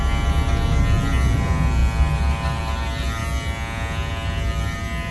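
Electric hair clipper running with a steady buzzing hum while cutting hair over a comb.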